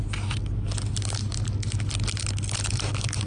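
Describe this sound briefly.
Paper cards and a clear plastic bag being handled while unboxing.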